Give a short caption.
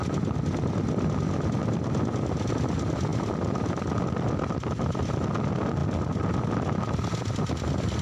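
Toyota 5K four-cylinder pushrod engine running steadily on its first start after an oil change and valve adjustment.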